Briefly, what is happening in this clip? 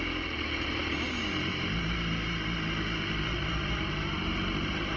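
Inline-four sport motorcycle engine heard from on board with wind rush.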